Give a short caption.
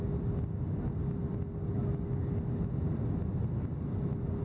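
Airliner cabin noise heard from a window seat on a low descent: a steady, loud rush of engines and airflow, with an even hum running through it.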